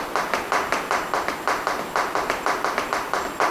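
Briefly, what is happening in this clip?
Burning paper napkin crackling.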